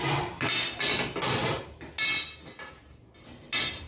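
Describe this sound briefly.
Steel tubes of a drum seeder's handle frame clanking and rattling against each other and the concrete floor as the sections are worked together in their plastic joint clamps.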